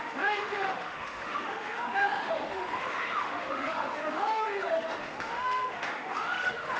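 Several people calling out praise, their voices overlapping and indistinct, quiet and off-microphone.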